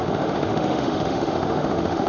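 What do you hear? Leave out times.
Engines of wooden outrigger fishing boats running steadily as the boats push through the surf, over the rushing wash of large breaking waves.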